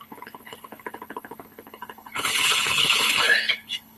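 Glass water pipe (bong) bubbling as it is drawn on: a rapid run of small bubbling pops through the water, then, about two and a half seconds in, a louder rush of air lasting over a second.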